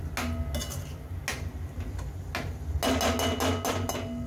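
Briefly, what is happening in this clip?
Spatula scraping and knocking against a stainless steel kadhai as a thick masala paste is stirred and fried. Scattered single knocks.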